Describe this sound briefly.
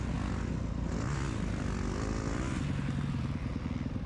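Dirt bike engine heard close up from the rider's helmet as it is ridden around a motocross track, running hard without a break, its pitch rising and falling with the throttle.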